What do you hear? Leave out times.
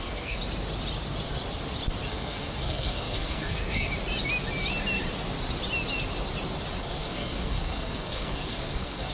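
Open-field ambience: small birds chirping on and off throughout over a steady high hiss.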